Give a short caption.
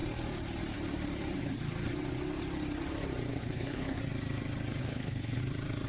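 ATV engine running and revving as the four-wheeler works through deep mud, the engine note rising and falling repeatedly with the throttle.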